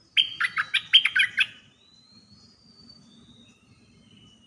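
Caged decoy songbird of the kind called dok taeng in Thai (merbah lekir) singing one quick, loud phrase of about eight rapid notes. Faint whistles of other birds follow.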